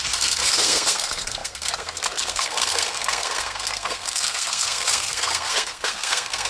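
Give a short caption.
Aluminium foil crinkling and crumpling as it is folded and crimped by hand around a whole fish.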